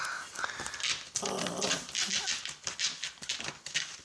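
Dog sniffing hard at the floor in quick, repeated snuffles, with a brief whine at the start.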